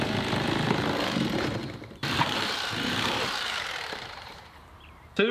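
Electric knife running as it cuts the skin off a catfish fillet, its motor buzzing steadily. It stops for an instant about two seconds in, then runs again and dies away near the end.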